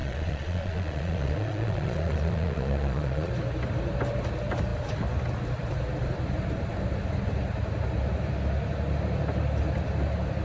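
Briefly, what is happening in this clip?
Coach bus engine and drivetrain running, heard from inside the passenger cabin: a steady low rumble.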